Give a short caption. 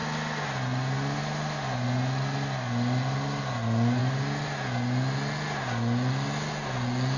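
Stock 2004 Dodge Ram 3500's 5.9-litre Cummins turbo-diesel inline-six held at high revs during a burnout, the rear tyres spinning.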